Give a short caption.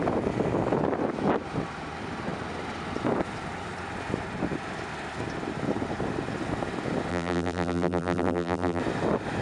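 A Claas Lexion combine harvester and a tractor running: a steady engine drone.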